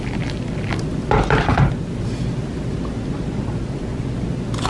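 A quick cluster of three sharp knocks and clinks about one and a half seconds in: an electric kettle being set back down on the counter after pouring boiling water.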